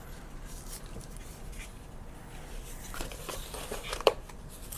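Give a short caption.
Unboxing handling noise from a small product box and its packaging.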